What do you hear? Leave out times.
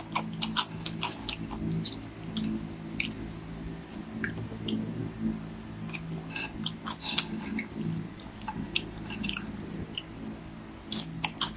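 Cheese-powdered popcorn being chewed close to the microphone: a steady run of irregular crunches and small mouth clicks, over a low steady hum.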